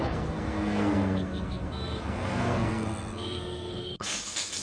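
A rushing noise with a few short high beeps, then about four seconds in a sudden, steady hiss of water spraying from a shower head.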